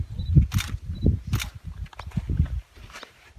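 Irregular low rumbling and bumping on the microphone of a handheld phone filming outdoors, with a few brief rustles. It fades away about two and a half seconds in.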